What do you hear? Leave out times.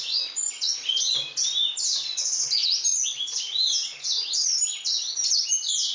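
Gouldian finches chirping.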